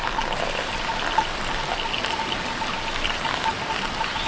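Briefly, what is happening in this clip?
A thin stream of hot water pouring steadily from a gooseneck kettle onto coffee grounds in a paper filter cone, a slow pour-over brew.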